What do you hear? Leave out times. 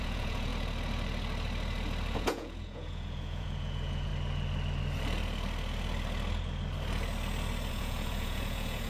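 International DT360 inline-six diesel running steadily at idle, driving the Hiab knuckle boom crane's hydraulics, with a high whine that sags and recovers in pitch several times as the boom is worked.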